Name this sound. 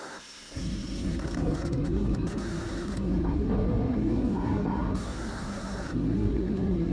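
electric hoist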